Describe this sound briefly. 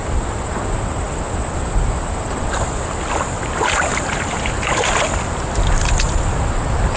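Insects buzzing steadily in one high band throughout.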